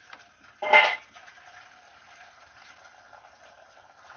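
Knife cutting pieces of sweet pumpkin, with one short loud clatter about a second in as a piece lands on a stainless-steel plate.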